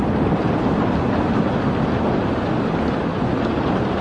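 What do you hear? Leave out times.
Heavy rain falling steadily, a dense, even rush of drops with no let-up.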